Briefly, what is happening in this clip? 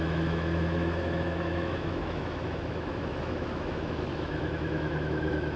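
Yamaha motorcycle engine running steadily at road speed, heard on board from the rider's position.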